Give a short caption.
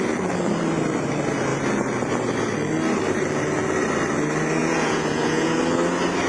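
Snowmobile engine running under way, its pitch rising and falling again and again with the throttle, over a steady rushing noise.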